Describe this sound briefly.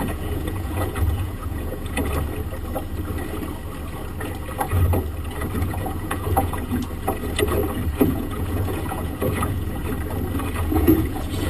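Small boat's outboard motor running steadily at low speed, with uneven gusts and bumps of wind and water noise over it.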